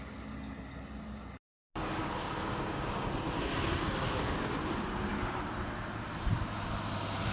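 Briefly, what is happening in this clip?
Small single-cylinder commuter motorcycle engines, a Hero HF Deluxe and a Bajaj Platina 110, running hard in a drag race, over road and wind noise.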